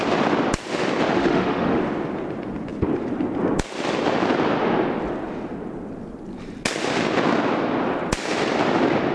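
Five shotgun blasts, a quick pair, then a single, then another pair, each followed by a long rolling echo that fades over a couple of seconds.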